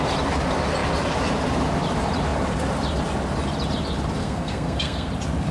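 Steady low background rumble of port and city ambience, with small birds chirping now and then; the chirps come more often and louder in the last couple of seconds.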